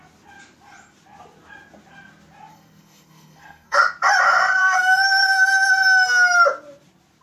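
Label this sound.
rooster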